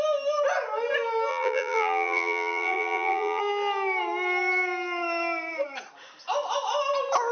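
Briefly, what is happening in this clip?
Alaskan Malamute howling.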